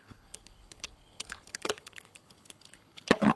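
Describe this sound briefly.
A long metal ladle scraping and knocking against a large cooking pot as thick apple jam is stirred.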